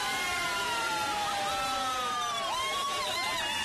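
A few people cheering together with long, loud held whoops, several voices overlapping and wavering in pitch.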